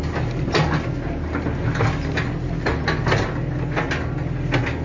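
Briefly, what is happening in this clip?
KATO HD512E hydraulic excavator's diesel engine running steadily under working load, with irregular knocks and clunks as the machine digs and moves soil.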